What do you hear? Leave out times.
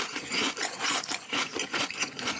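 Close-miked eating: crunching bites of breaded, deep-fried cheese tonkatsu and wet chewing.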